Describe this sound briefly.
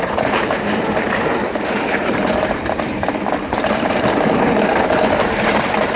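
Mountain bike rolling fast down a packed-dirt trail: steady tyre noise on dirt and gravel with a continual rattle and clatter of the bike over bumps. A few times it briefly drops away and comes back with a knock.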